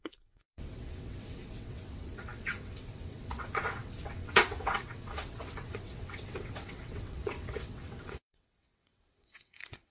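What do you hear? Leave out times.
Mouth sounds of people chewing and crunching food: irregular smacks and crunches.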